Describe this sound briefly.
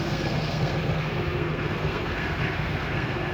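Steady engine drone and road noise of a moving truck, heard from inside its cab while cruising on a highway.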